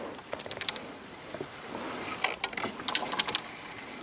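Scattered light clicks and ticks of fishing gear being handled in a kayak, coming in two clusters: a few about a second in and a quicker run from about two and a half to three and a half seconds in.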